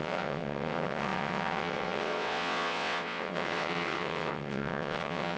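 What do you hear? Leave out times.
Car engine heard from inside the cabin while driven hard through an autocross course: it revs up and falls back again and again under hard acceleration, lifts and braking, with the tyres squealing at times.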